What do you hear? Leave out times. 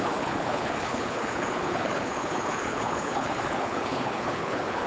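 Steady, loud rushing noise of a meatball boiling production line's machinery and steam, with a faint high whine that comes and goes.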